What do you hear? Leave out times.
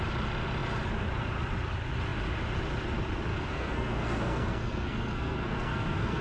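Honda Super Cub C125's single-cylinder four-stroke engine running steadily while riding, with a dense low rumble throughout.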